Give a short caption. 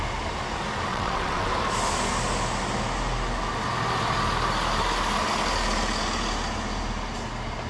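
Class 170 Turbostar diesel multiple unit running through a station, a loud steady rumble of engine and wheels.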